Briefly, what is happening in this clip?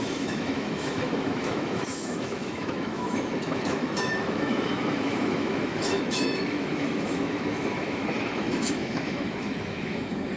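Class 31 diesel locomotive 31108.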